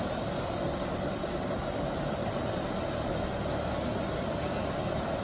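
Steady street background noise: a continuous hum and hiss with no distinct events.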